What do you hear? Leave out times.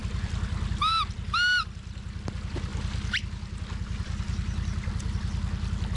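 Can-Am Defender side-by-side's engine running steadily with an even low pulse, under whistled commands to a working sheepdog.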